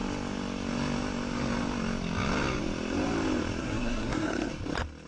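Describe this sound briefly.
2008 Yamaha WR250F's single-cylinder four-stroke engine being ridden off-road, its revs rising and falling with the throttle.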